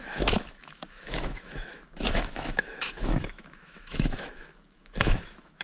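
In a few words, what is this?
footsteps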